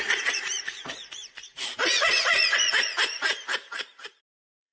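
Recorded laughter: a run of quick, high-pitched giggles and snickers that breaks off about four seconds in.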